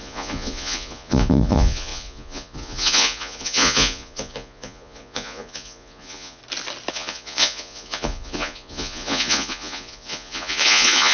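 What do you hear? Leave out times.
Plastic wrapping being peeled and crinkled off a boxed NAS unit in irregular bursts.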